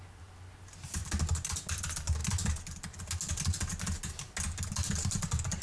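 Typing on a computer keyboard: rapid, irregular key clicks that start about a second in.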